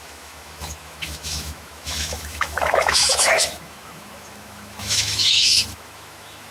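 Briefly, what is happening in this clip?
Fly line being stripped in by hand through the rod guides while playing a hooked trout.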